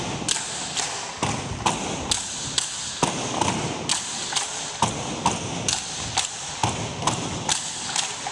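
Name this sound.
tinikling poles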